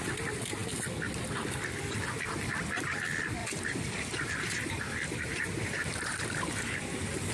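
A flock of ducks quacking and calling repeatedly while crowding around scattered feed, over a steady low background rumble with a few sharp clicks.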